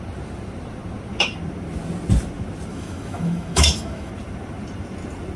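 Three sharp knocks with a ringing edge, spaced about a second apart with the last the loudest, from rescue work on a car crushed by a fallen crane, over a steady low background rumble.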